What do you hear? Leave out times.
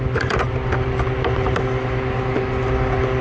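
Steady background machine hum with several fixed tones, and a handful of sharp metallic clicks and taps from the small engine's throttle linkage and cable being handled by hand.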